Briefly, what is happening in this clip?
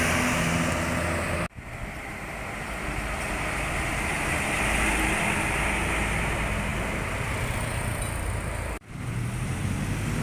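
Large diesel intercity coaches driving past one after another, engines running with tyre and traffic noise, in several short clips joined by abrupt cuts.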